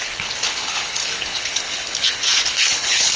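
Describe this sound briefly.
A Panini football retail card box being opened by hand and its stack of foil-wrapped card packs slid out: scattered light cardboard taps and foil rustles.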